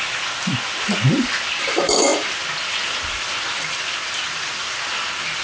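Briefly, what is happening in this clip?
Flour being sifted through a metal strainer into a stainless steel mixing bowl, soft and steady.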